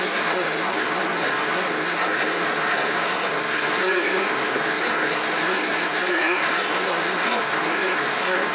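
Rotary jet extraction carpet cleaner running over carpet: the motor-driven spinning head and the suction through its vacuum hose make a steady hiss with a constant hum underneath.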